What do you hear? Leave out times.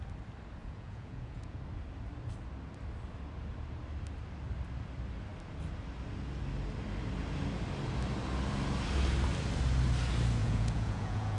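Road traffic: a vehicle passes.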